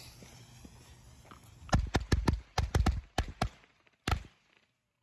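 A firecracker fuse hissing, then a bundle of small red firecrackers going off: about ten sharp bangs in quick succession over two seconds, with a last one a little later.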